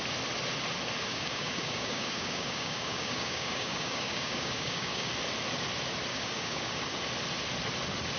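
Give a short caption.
Mountain stream rushing and splashing down small cascades between boulders, a steady loud rush of water.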